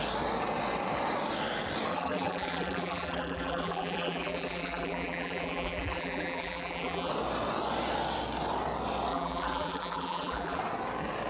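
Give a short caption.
Handheld gas torch flame hissing steadily, its tone wavering as the flame is swept back and forth over freshly poured epoxy resin to pop air bubbles.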